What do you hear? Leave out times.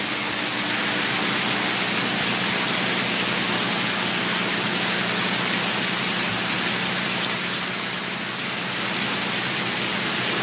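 Steady hiss with a low hum and a faint high whine, with a few faint clicks.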